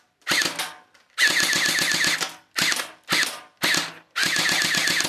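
Airsoft gun firing single shots, a rapid burst of about eight shots, three more single shots, then a second rapid burst and a last single shot near the end.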